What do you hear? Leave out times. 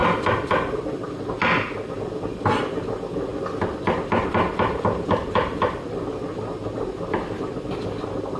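Kitchen knife chopping mushrooms on a wooden cutting board.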